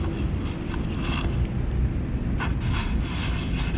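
Steady low rumble, with short rustles in the grass several times as a tabby kitten moves about close by.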